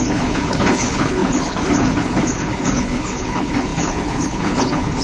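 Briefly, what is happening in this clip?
Steady mechanical drone of a running engine or machine.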